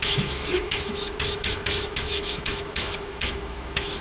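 Chalk writing on a blackboard: a string of sharp, irregular taps as the chalk strikes the board, with short scratchy strokes between them.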